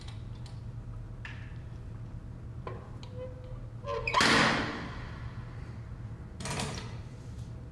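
Mostly quiet, with a sudden loud thud or slam about four seconds in that fades over about a second, and a shorter, softer one about two seconds later.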